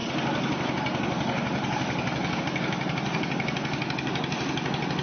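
Portable drum concrete mixer running steadily, its engine keeping up a fast, even beat as the drum turns.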